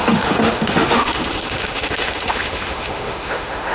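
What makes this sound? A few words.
animal cage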